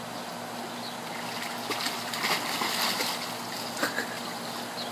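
Pool water sloshing around a dog standing or paddling in a swimming pool, with a few small splashes about two to three seconds in and again about four seconds in, over a faint steady hum.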